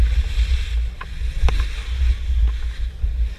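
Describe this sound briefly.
Wind buffeting the microphone at speed, a fluctuating low rumble, with the rushing hiss and scrape of edges carving across packed snow, swelling with each turn.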